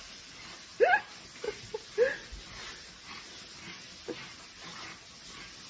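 A few short rising cries, the loudest about half a second in, three more close together around one and a half seconds in and a faint one past the middle, over a steady hiss.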